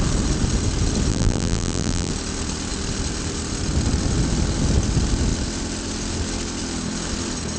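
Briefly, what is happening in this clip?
Briggs & Stratton single-cylinder four-stroke kart engine running hard near full throttle at racing speed, with wind noise over the camera.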